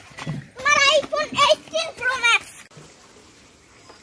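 A person's high-pitched voice calling out in a few short phrases, which stops about three seconds in, leaving faint background noise.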